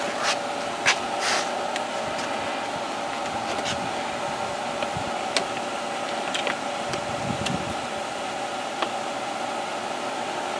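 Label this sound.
plastic parts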